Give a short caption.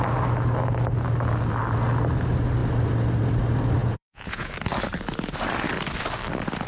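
Pickup truck engine running with a steady low hum as the truck rolls slowly past close by over packed snow.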